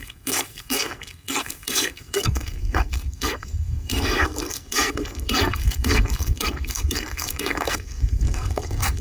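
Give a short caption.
Sliced garlic frying in hot oil in a wok: a dense, irregular run of crackles and pops.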